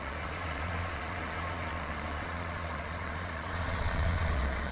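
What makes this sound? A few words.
truck engine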